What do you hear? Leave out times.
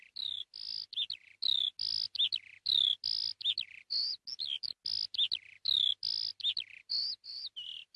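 Eurasian skylark singing.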